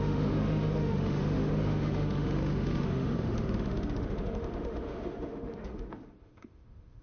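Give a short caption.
Simplicity Coronet rear-engine riding mower's engine running steadily.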